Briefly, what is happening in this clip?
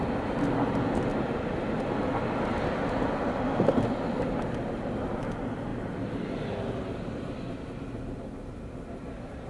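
Steady road and engine noise heard from inside a moving car's cabin.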